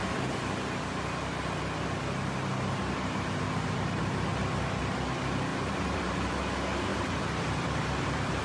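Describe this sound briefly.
Engine-driven pressure washer running steadily: a continuous engine hum under an even hiss.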